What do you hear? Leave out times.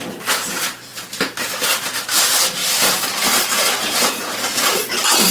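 Dry noodles rustling and sliding against their cardboard box as they are tipped out over a pot.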